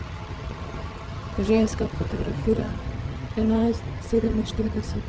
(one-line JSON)
{"title": "writing reading window, Karl Liebknecht Straße, Berlin, Germany - part 12", "date": "2013-05-26 09:36:00", "latitude": "52.52", "longitude": "13.41", "altitude": "47", "timezone": "Europe/Berlin"}